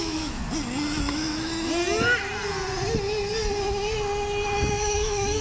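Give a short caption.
Small two-stroke nitro engines of Traxxas T-Maxx and Revo RC monster trucks running with a high whine, revving up and down.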